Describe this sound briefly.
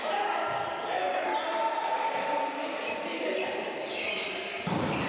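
Indoor volleyball play in an echoing sports hall: a volleyball being struck and bounced again and again, short squeaks of shoes on the court, and players calling out.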